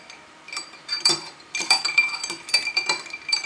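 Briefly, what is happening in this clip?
A metal spoon stirring iced milk tea in a glass, clinking rapidly and irregularly against the glass and the ice, with the glass ringing between strikes.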